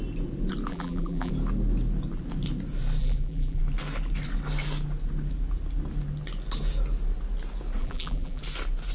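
Close-miked eating: a man chewing a mouthful of rice and chicken curry eaten by hand, with many short wet clicks and smacks of the mouth. A low steady hum lies underneath.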